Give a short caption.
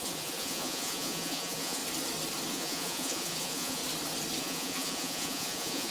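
Steady hiss of running, trickling water, with a few faint ticks.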